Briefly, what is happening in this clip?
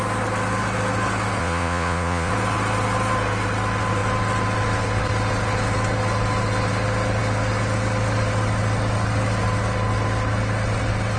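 Vintage tractor diesel engines running steadily.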